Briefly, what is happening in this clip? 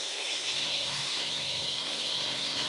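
Bosch angle grinder cutting into the Barronium-armoured shackle of a Litelok D-lock, its motor pitch wavering as the disc is pressed into the metal.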